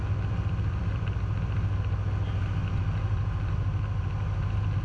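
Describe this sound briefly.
Cessna 172's piston engine and propeller running steadily in flight, heard from inside the cockpit: a loud, even, deep hum with no change in pitch.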